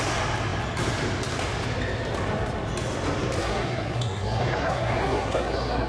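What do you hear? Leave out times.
Badminton rally in a large hall: a string of sharp racket strikes on the shuttlecock, with brief high shoe squeaks on the court floor, over a steady low hum of the hall.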